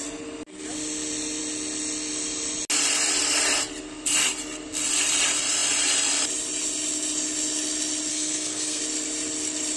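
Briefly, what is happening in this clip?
Power tool cutting wood: a motor runs steadily under rough cutting noise.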